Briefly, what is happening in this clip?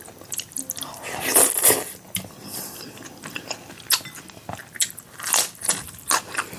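Close-miked eating sounds: wet chewing of dal and rice eaten by hand, with crunchy bites of raw salad and many sharp, irregular mouth clicks, loudest in a few clusters.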